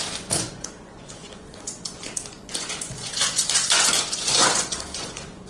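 Foil wrapper of a Topps Chrome trading-card pack crinkling as it is torn and peeled open by hand. Lighter rustles come first, and the crinkling is loudest about four seconds in.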